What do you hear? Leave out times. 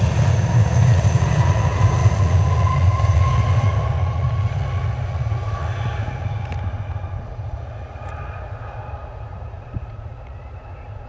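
An ATR 72-500's two PW127 turboprop engines at takeoff power: a deep propeller drone under a roar with a whine that slowly rises in pitch.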